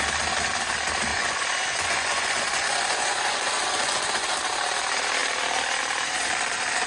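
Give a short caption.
Battery-powered GTech HT50 hedge trimmer running, its reciprocating blades cutting through a leafy conifer hedge with a steady buzz.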